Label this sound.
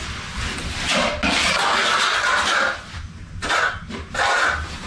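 trowel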